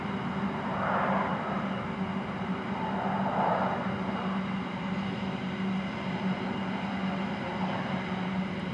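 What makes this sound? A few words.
freight train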